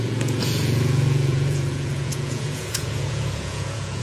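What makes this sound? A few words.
vehicle engine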